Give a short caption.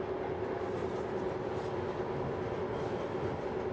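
Passenger train running, heard from inside the carriage: a steady rumble and drone with a held tone.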